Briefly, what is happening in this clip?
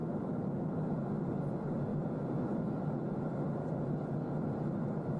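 Steady in-cabin noise of a Boeing 737-800 in flight on approach: the CFM56-7B engines and the air rushing past the fuselage make a continuous low drone. Its tone shifts slightly a couple of times.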